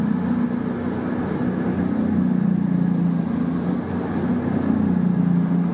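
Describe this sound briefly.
Class 221 Super Voyager diesel-electric train pulling away: its underfloor diesel engines run steadily.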